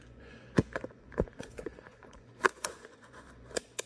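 Handling noise from a phone being fitted into a tripod mount, picked up by the phone's own microphone: irregular sharp clicks and knocks, about seven of them, over a low steady hum.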